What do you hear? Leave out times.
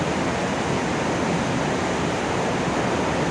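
Water rushing through river sluice gates: a steady, even rush of falling water.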